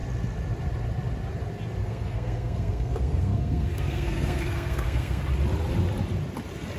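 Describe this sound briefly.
Suzuki Jimny's engine working hard off-road through mud and water, its note rising and falling under the throttle.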